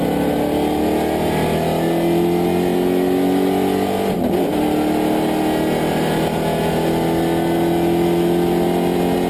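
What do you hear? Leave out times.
Racing engine of a VK Commodore sports sedan, heard from inside the cabin, working through the gears on track.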